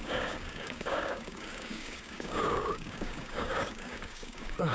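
A mountain biker's heavy, laboured breathing close to a chin-mounted camera microphone, a breath about every second, from hard exertion at high altitude. Under it is the rattle and clatter of the bike on a rough downhill trail, and there is a short voiced grunt near the end.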